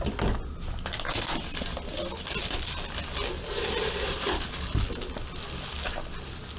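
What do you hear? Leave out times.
Plastic shrink wrap being torn and crinkled off a cardboard trading-card box, with irregular crackles and scrapes of the box being handled.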